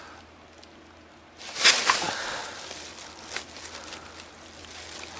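Handling noise: a sudden loud rustling scrape about one and a half seconds in that fades over about a second, then a few light clicks as the skull and camera are moved about.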